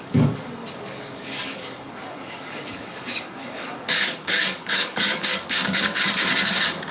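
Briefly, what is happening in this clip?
A blade scraping the old finish off the back of a wooden mirror.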